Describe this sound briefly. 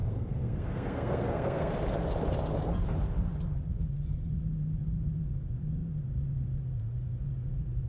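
A four-wheel drive running along a gravel road under a steady low rumble.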